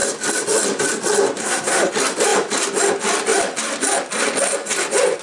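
Wide-bladed handsaw cutting through black ABS plastic pipe, quick even back-and-forth strokes at about four to five a second.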